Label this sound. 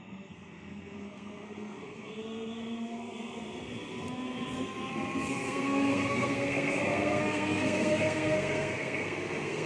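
electric train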